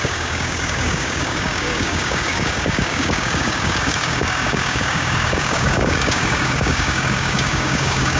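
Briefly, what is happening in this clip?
Engine of an open safari vehicle running as it drives along a dirt track, with many short knocks and rattles from the jolting body.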